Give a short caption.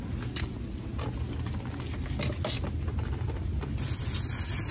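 Water hissing out of a hose watering wand's spray nozzle onto potted succulents, coming and going in short spells.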